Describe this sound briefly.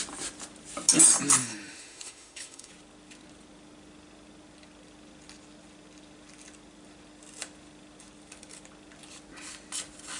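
Masking tape being handled on a small plastic model part: pressed, folded and crinkled.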